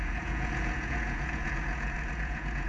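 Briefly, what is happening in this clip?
Kubota zero-turn mower's engine running steadily at an even pitch, with a strong low rumble.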